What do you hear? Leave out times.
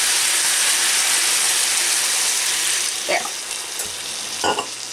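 Loud, steady sizzling of water and soy glaze hitting a hot nonstick skillet of browned beef and vegetables.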